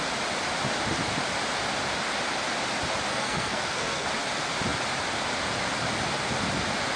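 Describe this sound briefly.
Shallow mountain river running over a gravel bed, a steady rush of water.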